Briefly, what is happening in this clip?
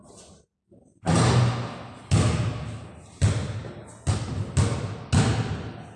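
Basketballs bouncing on a hard floor in a large, echoing room.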